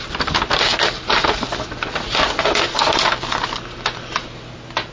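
Paper rustling and crinkling as a large folded instruction sheet is unfolded and handled, in irregular crackles that thin out to a few separate ticks near the end.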